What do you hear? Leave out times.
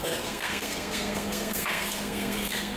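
12 kW rotary high-frequency welding machine running: irregular clacks and knocks from its moving parts over a steady hum.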